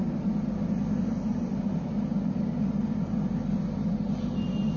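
JCB 3DX backhoe loader's diesel engine running steadily under load while its boom and bucket lift a pickup truck.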